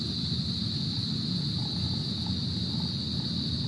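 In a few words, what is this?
pouring water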